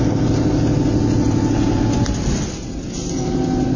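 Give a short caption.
A moving Stagecoach Manchester bus, fleet number 27624, heard from inside the passenger saloon. Its diesel engine runs steadily under load.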